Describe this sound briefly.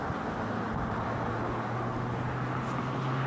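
A driver striking a golf ball off the tee.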